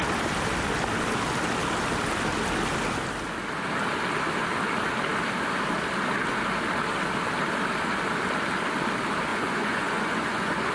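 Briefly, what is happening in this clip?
Shallow stream water rushing over stones in a steady wash.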